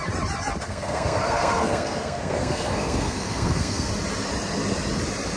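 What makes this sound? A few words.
combine engine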